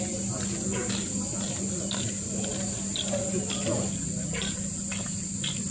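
Steady high-pitched insect chorus, typical of crickets or cicadas, with a low hum beneath it.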